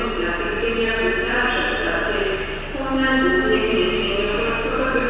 Towarowa, Leszno, Polska - Passage under Train Station Platform
A passage under Train Station Platform. Recorded with Sound Devices MixPre 6-II and Lom Usi Pro.
województwo wielkopolskie, Polska, September 2021